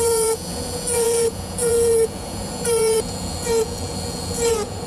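Handheld rotary tool with a small ball burr carving a blue wax earring model, sounding in short buzzing bursts about twice a second as the burr is pressed to the wax, the pitch sagging at the end of each stroke.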